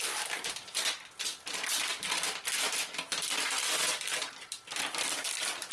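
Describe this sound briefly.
The wrapper of a one-pound Nestlé Crunch bar crinkling and tearing as it is pulled open by hand.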